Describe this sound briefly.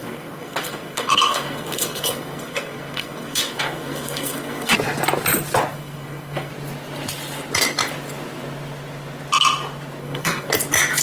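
Kitchen handling sounds: scattered clinks and clatters of dishes, a spoon and a steel pot, with some crinkling, over a faint steady low hum.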